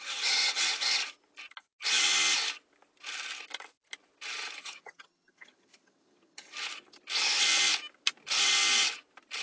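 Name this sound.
sewing machine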